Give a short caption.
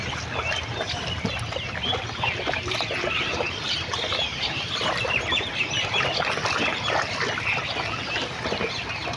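A herd of black pigs feeding in shallow, weed-covered pond water: a dense, steady crackle of chewing and splashing, with short high chirps mixed in.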